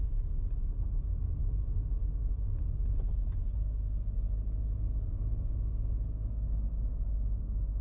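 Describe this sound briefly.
Steady low rumble of a car on the move, heard from inside the cabin: engine and tyre noise at an even, unhurried pace.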